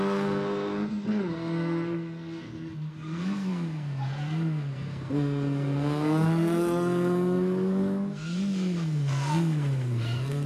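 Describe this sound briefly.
Škoda Felicia race car's engine revving hard through a cone slalom.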